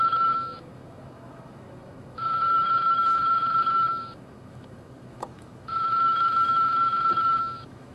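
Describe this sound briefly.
Telephone ringing.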